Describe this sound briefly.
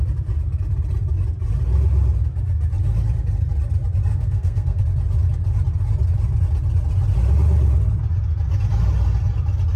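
Square-body GM pickup's engine running, heard from inside the cab as the truck drives slowly.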